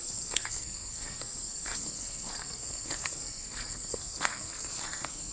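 Footsteps walking at a steady pace on a dirt path strewn with dry leaves, over a steady high-pitched drone of insects.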